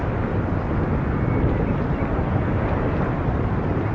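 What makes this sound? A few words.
wind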